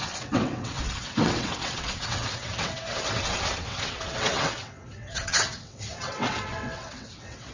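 Crinkling and rustling of a thin clear plastic snack packet being handled, in short irregular crackles, with one louder crackle about two-thirds of the way through.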